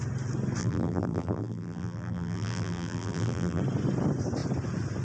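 Motorboat engine running with a steady low drone while the boat is underway.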